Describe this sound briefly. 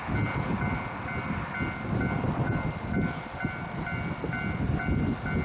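Two DD51 diesel-hydraulic locomotives working together, running as they haul a container freight train toward the listener: an uneven, pulsing low rumble of engines and wheels.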